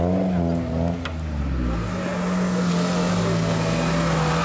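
An off-road 4x4's engine revving hard under load in mud. The revs rise and fall at first, then hold steady at high revs from about two seconds in.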